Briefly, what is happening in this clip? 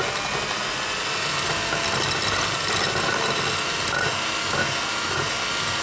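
Electric hand whisk running steadily, its twin beaters mixing thickening pancake batter in a glass bowl as milk is added gradually, with occasional sharp clicks.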